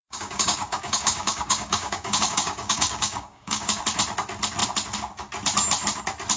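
Rapid clicking of typing keys, several strokes a second, in two runs with a short break near the middle, fading out near the end.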